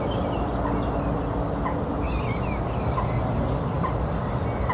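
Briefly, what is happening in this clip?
Many small birds chirping and singing in scattered short calls over a steady low background rumble.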